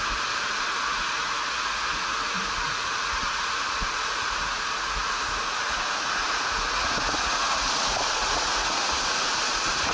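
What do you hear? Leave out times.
Water rushing through an enclosed water-slide tube around a rider sliding down it.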